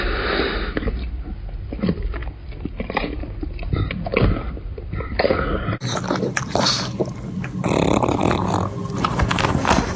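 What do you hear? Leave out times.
Pug gnawing on a chew treat: a string of irregular wet chewing clicks and smacks, mixed with snuffly breathing through its flat nose.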